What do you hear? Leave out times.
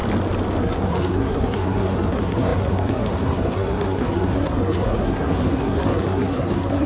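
Ford Crown Victoria cruising on a wet highway, heard from inside the cabin: a steady low engine and drivetrain drone under the hiss of tyres on rain-soaked pavement.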